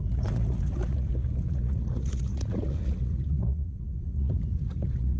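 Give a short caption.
Water splashing and gear knocking against a fishing kayak, with scattered sharp clicks, over a steady low rumble.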